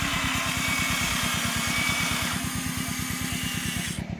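Remote-control model excavator running, with a rapid, even engine-like chugging of about ten pulses a second as it swings its boom and dumps soil into a model dump truck. A higher whine from its motors runs along with the chugging and fades out in the second half.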